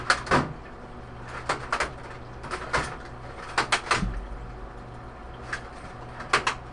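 Handling noise from a plastic quadcopter body turned in the hands: about a dozen irregular light clicks and knocks over a steady low hum.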